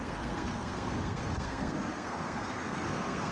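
Steady rush of wind on the microphone mixed with the hum of road traffic, with no distinct events.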